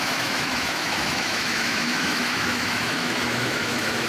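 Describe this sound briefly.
Ives No. 3235 standard gauge electric locomotive hauling Lionel freight cars over three-rail tinplate track: its motor and the wheels rolling on the rails make a steady whirring run that swells and eases a little now and then.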